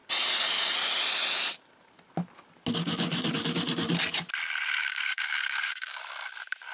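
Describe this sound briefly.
Aerosol paint stripper hissing from a spray can in about eight short bursts onto the old paint of cast-iron press parts.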